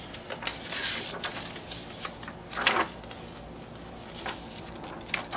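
Paper and cardboard handling: a vinyl LP's paper inner sleeve and printed insert being slid out of the album jacket. There are a few short sliding rustles, the loudest about three seconds in.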